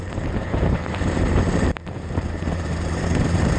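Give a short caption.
Racing kart engine heard onboard at speed, its pitch changing with the throttle through the corners, over wind and spray noise on the camera microphone.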